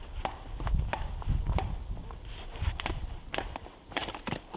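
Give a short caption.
An axe striking and splitting firewood: a quick, uneven series of sharp wooden knocks as the blade bites and the pieces crack apart.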